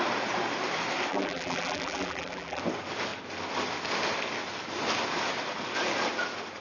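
Paper gift bag and its wrapping rustling and crinkling as clothing is pulled out of it: a continuous crackle of paper and fabric handling with small ticks throughout.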